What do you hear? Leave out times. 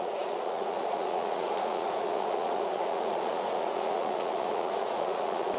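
Steady whooshing air noise of a large drum fan running, even in level throughout, with a couple of faint clicks.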